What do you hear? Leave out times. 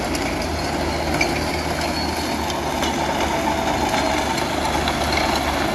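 New Holland T7.185 tractor's diesel engine running steadily under load as it pulls a trailed compost spreader.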